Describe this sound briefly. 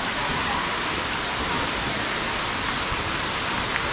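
Steady rush of falling water from Lower Latourell Falls, a waterfall that drops straight down from a basalt cliff.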